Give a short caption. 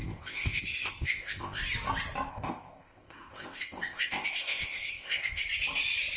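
Piglet squealing while held for its iron injection, with scattered short noises early on.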